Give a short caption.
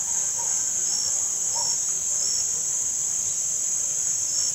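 Steady high-pitched buzzing of insects in grass.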